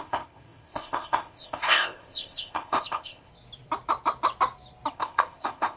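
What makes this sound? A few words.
chicken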